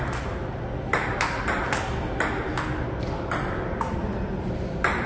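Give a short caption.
Table tennis rally.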